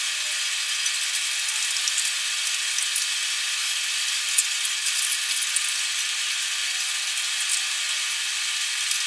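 Steady hiss with a faint hum from a water bath canner's pot of water heating on the stove, getting ready to come to a boil. A few faint light clicks sound over it.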